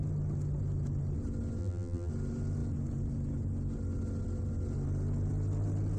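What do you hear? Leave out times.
Yamaha MT-07 (FZ-07) 689 cc parallel-twin engine and exhaust under way at speed. It pulls harder with its pitch rising in steps.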